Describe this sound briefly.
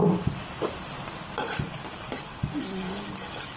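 Ground meat sizzling in a stainless steel pan after soy sauce is poured in, while a metal spatula scrapes and clicks against the pan as it is stirred.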